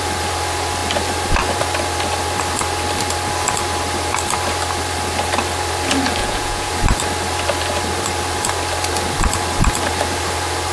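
Irregular clicks of a computer keyboard and mouse, single or in small clusters every second or so, over a steady low hum.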